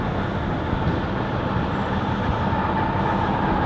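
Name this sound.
truck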